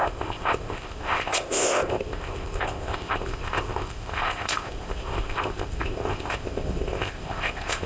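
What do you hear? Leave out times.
A person slurping chewy jjolmyeon noodles from spicy broth.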